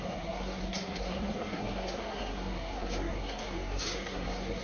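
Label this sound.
metro train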